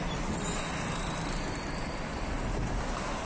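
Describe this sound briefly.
Steady road and wind noise from inside a moving Maruti Suzuki Swift, with tyre rumble and traffic going by.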